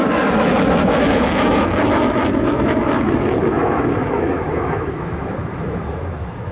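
Twin GE F414 turbofans of an F/A-18F Super Hornet in a fast pass, loud and crackling for the first three seconds or so, the pitch falling as it goes by, then fading steadily as the jet banks away.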